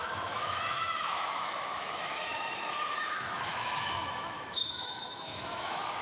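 Basketball game sounds in a gymnasium: a ball bouncing on the wooden court and players' voices echoing in the hall, with one brief, sharp high-pitched tone about five seconds in.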